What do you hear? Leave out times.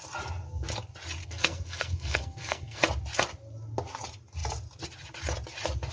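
A hand mixing flour and water into pholourie batter in a stainless steel bowl.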